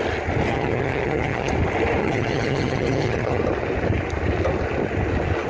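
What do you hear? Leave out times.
Wind buffeting the microphone and mountain-bike tyres rumbling over a rough gravel and tarmac road at speed, a steady noise.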